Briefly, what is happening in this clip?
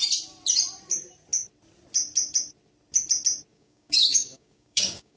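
Blue-crowned hanging parrot (Loriculus) calling.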